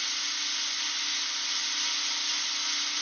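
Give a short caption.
Self-converted RF45 CNC mill cutting panels into a 1911 pistol slide with a small end mill, under a steady loud hiss from the air nozzle blowing on the cutter and a low steady hum.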